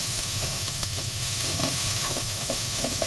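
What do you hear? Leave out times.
Sliced onion, garlic and spring onion sizzling in hot oil in a granite-coated nonstick wok as a spatula stirs and scrapes them, with light, irregular knocks of the spatula against the pan.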